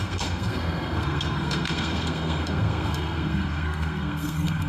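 Cutlery clicking against plates and bowls at the table, with one sharper clink about two seconds in, over a steady low background hum.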